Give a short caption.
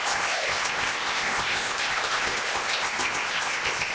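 Studio audience applauding steadily.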